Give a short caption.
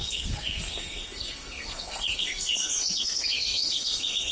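Small birds calling in quick, repeated high chirps.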